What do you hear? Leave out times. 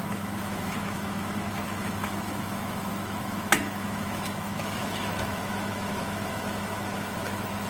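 A metal spoon clinks and scrapes against a stainless steel pan a few times, with three sharper clicks standing out. Under it runs a steady low hum.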